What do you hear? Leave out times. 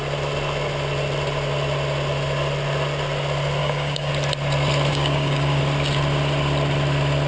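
Weight-shift microlight trike's engine and pusher propeller running at a low steady speed through several joined shots.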